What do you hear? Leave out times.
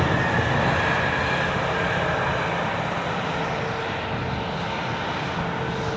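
Claas tracked combine harvester working close by: its diesel engine and threshing gear make a steady drone.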